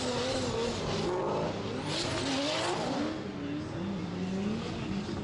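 Drift car's engine revving up and down as it slides through a corner, with tyre noise beneath, the pitch climbing and dropping several times. The hiss swells about two seconds in.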